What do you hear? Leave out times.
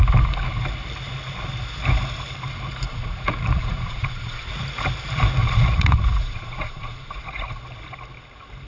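River rapids rushing and splashing against the bow of a Jackson Coosa kayak.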